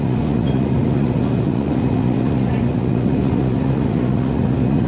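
Steady low machine hum made of several even tones under a faint hiss.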